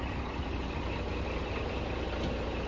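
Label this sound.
truck engine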